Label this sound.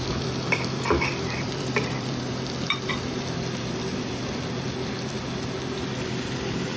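frying meat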